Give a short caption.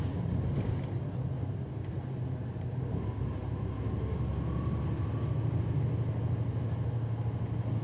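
Cummins ISL9 inline-six diesel engine of a 2011 NABI 40-foot transit bus, heard from the rear seats: a steady low drone with interior rattles.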